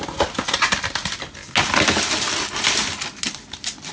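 Foil trading-card packs rustling and crinkling as they are handled, with scattered light taps and clicks, busiest in the middle and thinning out near the end.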